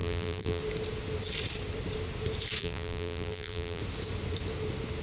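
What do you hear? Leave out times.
Orange segments being peeled away from their rind by hand: several short, soft tearing and squelching sounds, each a separate pull.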